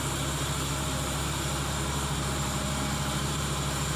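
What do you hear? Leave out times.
Tata Hitachi 200-class crawler excavator's diesel engine running steadily under load while it digs and swings.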